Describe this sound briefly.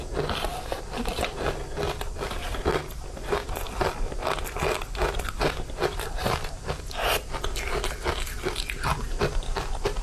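Close-miked crunching and chewing of powdery ice coated in matcha powder.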